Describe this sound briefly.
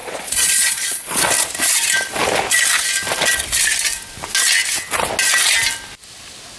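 Steel pick striking and prying at rocks in stony ground to dig out an embedded rock.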